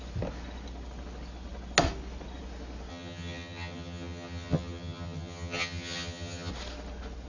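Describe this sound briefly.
A few light knocks and taps as a soap loaf is turned and set down on a clear acrylic soap cutter.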